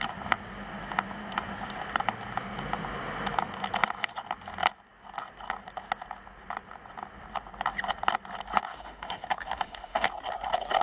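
Skis sliding and scraping over packed snow, a steady hiss full of crackling clicks; it drops off about halfway through as the skier slows onto the flat, leaving quieter scattered scrapes and clicks.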